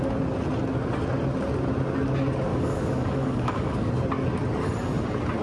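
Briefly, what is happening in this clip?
Moving walkway running: a steady low mechanical hum and rumble with a few faint clicks.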